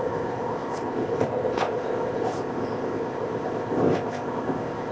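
A steady electrical hum, with a few light clicks and knocks as a metal baking pan of spaghetti squash halves is handled on its way into the oven. One knock near the end is a little fuller than the rest.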